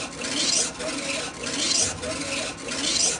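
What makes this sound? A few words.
printer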